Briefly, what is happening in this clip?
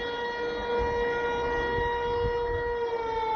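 Emergency alert siren holding one steady, buzzy tone.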